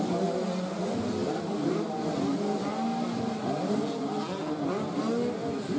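Several motocross bike engines revving at once, their pitches rising and falling over one another.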